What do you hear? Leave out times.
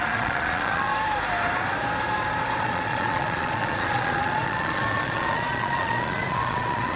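Electric winch on the front bumper of a Jeep Wrangler running under load, its motor giving a whine whose pitch wavers up and down as it pulls on the cable.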